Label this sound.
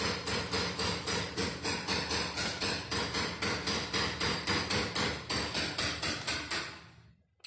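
hammer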